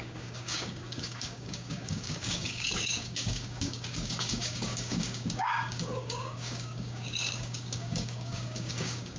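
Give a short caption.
Puppies' claws clicking and pattering on a tile floor as they scamper and play.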